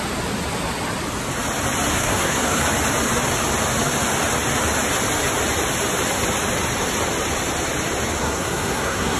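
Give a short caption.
A small waterfall pouring and splashing over boulders makes a steady rushing of water.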